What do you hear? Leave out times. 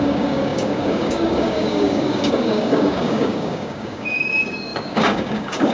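Tatra T6A5 tram heard from the cab, rolling slowly on street track with a steady running rumble.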